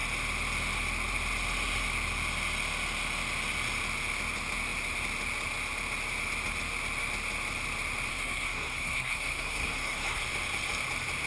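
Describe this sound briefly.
Dirt bike engines idling steadily, heard muffled and low.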